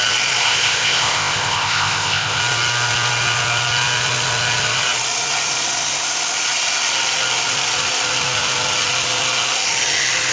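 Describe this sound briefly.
Electric marble-working tools running steadily as a marble piece is ground and shaped: first a hand-held grinder.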